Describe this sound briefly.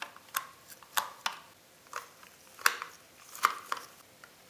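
Irregular light clicks and taps of a small precision screwdriver and gloved hands on a Toniebox's white plastic housing while its small lid screws are being undone.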